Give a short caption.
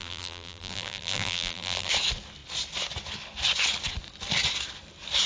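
Gloved hands squeezing and kneading crumbly butter shortbread dough in a wooden bowl and pressing it into a ball: thin plastic gloves crinkle and the dough crumbs rustle and rub, with irregular soft taps and pats.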